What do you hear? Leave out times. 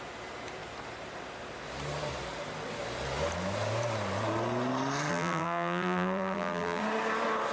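Ferrari F12tdf's naturally aspirated V12 accelerating hard through the gears.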